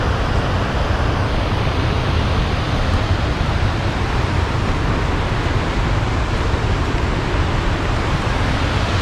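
Waterfall and fast river rapids rushing steadily, a dense unbroken wash of white-water noise.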